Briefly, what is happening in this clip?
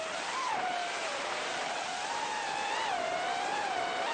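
Racing quadcopter's brushless motors and propellers whining, heard close up from on board.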